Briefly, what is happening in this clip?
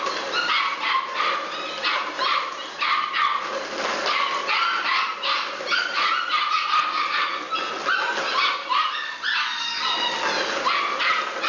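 Belgian Malinois puppies yipping and barking, many short high-pitched yaps overlapping in a constant chorus.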